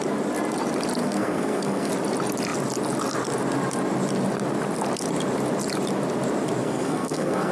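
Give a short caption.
A person chewing a mouthful of rice and fish curry close to the microphone, with small wet mouth clicks and fingers picking food off the plate.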